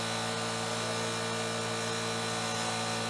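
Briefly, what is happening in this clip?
Shop air compressor running loudly and steadily, a constant motor hum with pump noise that drowns out the room.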